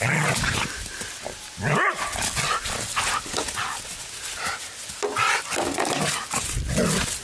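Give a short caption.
Ibizan hound making short barks and vocal sounds at irregular intervals, with clicks and knocks between them.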